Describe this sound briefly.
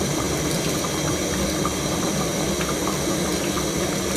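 Soup bubbling in an aluminium pot on a stove, a steady hiss.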